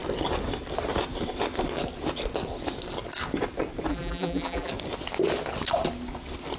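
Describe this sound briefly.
A person chewing and biting food close to the microphone, with wet mouth clicks and smacks coming at irregular moments.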